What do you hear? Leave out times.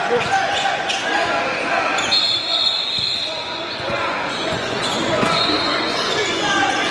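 Live basketball game in an echoing gym: the ball dribbling and bouncing on the hardwood, sneakers squeaking in short high squeals several times, and indistinct shouts and chatter from players and spectators.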